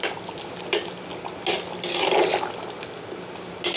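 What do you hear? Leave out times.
A metal spoon stirring chicken pieces through a thick yogurt gravy in a metal pot.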